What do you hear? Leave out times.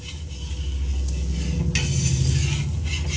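Flat steel spatula scraping under a cooked dosa on a hot cast-iron tawa, loosening it to fold and lift it, with a light sizzle of oil underneath.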